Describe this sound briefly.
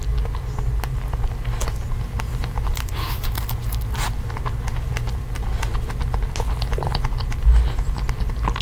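Close-miked chewing and mouth sounds of someone eating soft strawberry cream sponge cake, with scattered small clicks of a fork.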